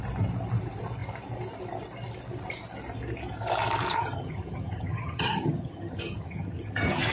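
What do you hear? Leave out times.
Tomato purée cooking in a stainless steel pot, a faint steady sound with a few short scrapes.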